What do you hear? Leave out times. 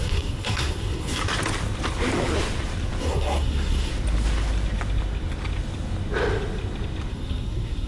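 A hand rummaging inside a small fabric shoulder bag.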